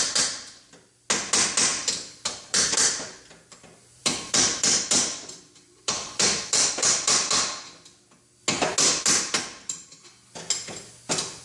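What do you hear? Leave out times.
Ball-peen hammer tapping a drift against the back of a Porsche 914 rear wheel bearing's outer race, driving the bearing out of the hub.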